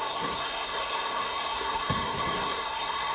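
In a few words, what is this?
workshop noise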